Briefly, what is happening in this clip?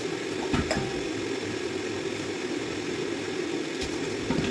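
A steady low hum runs throughout, with a few light clicks and taps as a red onion is peeled with a small knife over a steel bowl.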